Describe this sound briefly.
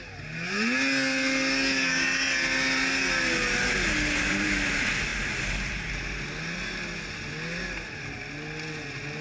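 2002 Blade Striker 600 race snowmobile's engine revving up and down as the throttle is worked through the turns.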